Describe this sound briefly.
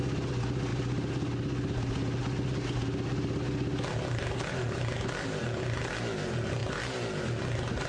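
2007 Polaris Outlaw 525's KTM-built single-cylinder four-stroke engine idling steadily, running on a newly fitted ignition coil and spark plug.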